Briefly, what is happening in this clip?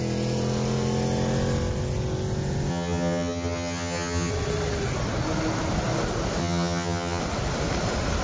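Supercharged Hemi V8 of a 2022 Dodge Challenger SRT Hellcat heard from inside the cabin under hard acceleration, the revs climbing and dropping back at each upshift.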